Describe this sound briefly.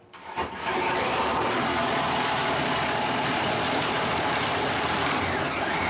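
A few light knocks.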